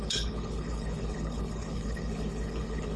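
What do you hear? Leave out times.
Kitchen sounds at the stove: scattered clinks and knocks of pots and utensils over a steady low hum.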